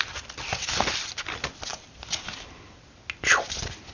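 Paper stickers rustling and scraping as hands shuffle through a stack of them, with a sharper scrape of one sticker sliding off the pile about three and a half seconds in.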